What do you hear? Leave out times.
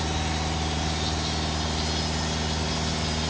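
Engine-driven TimberKing band sawmill running steadily while its blade cuts through two pine logs at once.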